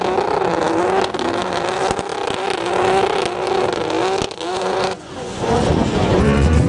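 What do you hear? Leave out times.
Drag-race cars doing burnouts, their engines revved hard while the rear tyres spin and smoke, the engine pitch swinging up and down.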